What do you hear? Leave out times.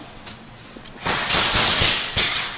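Airsoft fire at close range.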